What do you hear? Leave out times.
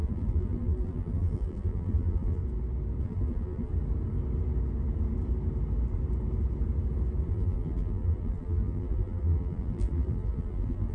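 Loud, steady low engine rumble with a constant droning hum, unchanging throughout.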